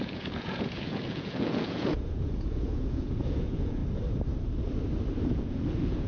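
Wind buffeting the microphone of a camera on a moving bicycle. The sound is a steady rush that turns abruptly into a heavier, deeper rumble about two seconds in.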